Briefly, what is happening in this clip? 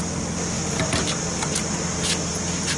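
Scattered metallic clicks, knocks and a short scrape of parts and tools being handled as an old four-stroke generator is taken apart, over a steady background hum.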